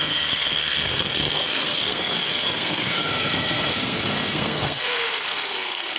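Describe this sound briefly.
A 4.5-inch angle grinder's cut-off wheel spins up and scores a cut line into square metal tubing clamped in a vise, with a steady whine and grinding hiss.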